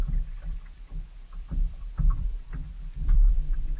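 Low rumble with irregular light knocks and rattles: handling noise on a bass fishing boat while a fish is being played. The rumble swells loudest about three seconds in.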